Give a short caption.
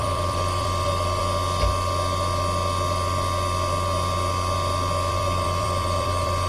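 Fujitsu MPF3102AT 3.5-inch hard drive spinning with a steady whine and hum from its spindle motor while its heads rest.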